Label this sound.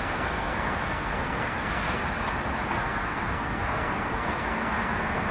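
freight train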